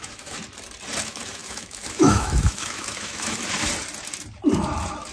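Plastic wrapping on a pack of toilet rolls crinkling as a hand grips and shifts it.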